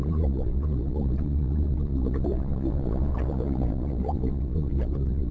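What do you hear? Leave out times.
The 'Underwater' tinnitus masking sound playing from the ReSound Tinnitus Relief app: a low, steady underwater rush with scattered bubbles.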